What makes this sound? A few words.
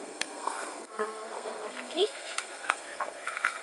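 insect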